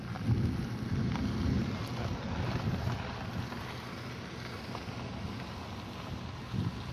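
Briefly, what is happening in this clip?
Wind buffeting the camera microphone: a low rumbling noise that swells in gusts several times.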